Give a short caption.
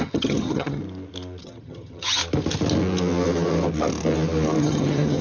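Two Beyblade Burst spinning tops are launched into a clear plastic stadium.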